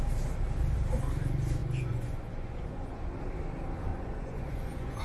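City bus engine and cabin rumble heard from inside the bus: a steady low drone, a little louder in the first two seconds.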